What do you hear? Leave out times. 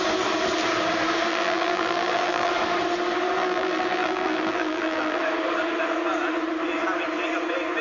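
Porsche 911 GT3 Cup race cars with flat-six engines running at high revs in a pack, one continuous engine note with slight, slow changes in pitch.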